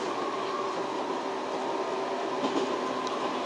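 JNR 115 series electric multiple unit running, heard from inside the driver's cab: a steady running rumble with a constant hum and a couple of faint clicks about two and a half seconds in.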